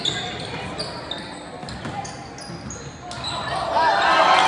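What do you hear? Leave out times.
Basketball being dribbled on a gym's hardwood floor, with sneakers squeaking as players run.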